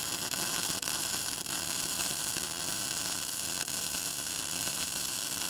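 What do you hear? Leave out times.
Wire-feed arc welding on steel brackets: the welding arc gives a steady hiss.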